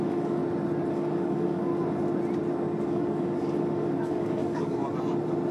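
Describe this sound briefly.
Airliner cabin noise while taxiing: a steady engine and air-system drone with a constant low hum that does not rise or fall.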